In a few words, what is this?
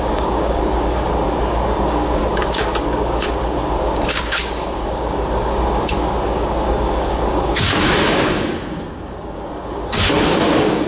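rifle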